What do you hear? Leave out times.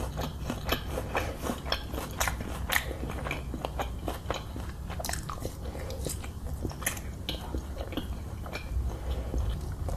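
Close-miked chewing of mouthfuls of roti soaked in chicken curry, eaten by hand: a steady run of sharp mouth clicks.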